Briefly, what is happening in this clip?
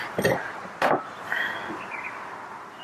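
Chef's knife chopping fresh parsley on a wooden cutting board.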